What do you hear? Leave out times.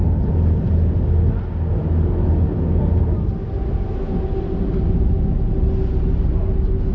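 Charter fishing boat's engine running steadily with a low hum.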